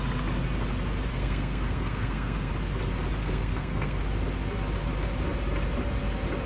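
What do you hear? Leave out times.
Tracked excavator's diesel engine running steadily under hydraulic load, with a dense grinding and rattling over it.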